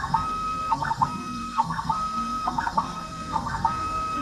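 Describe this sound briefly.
Stepper motors of a ballscrew-converted Warco WM18 CNC mill driving the axes in short repeated moves while milling out a square pocket.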